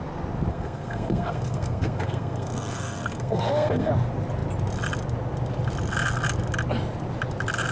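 Large spinning reel working under the load of a hooked fish, giving several bursts of mechanical buzzing. A low hum runs underneath, and a man calls out once about three and a half seconds in.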